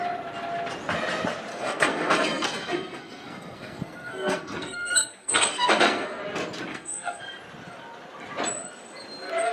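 Flat wagons of an intermodal container freight train rolling past, wheels clacking irregularly over the rail joints, loudest about halfway through. Short high squeals from the wheels come and go throughout.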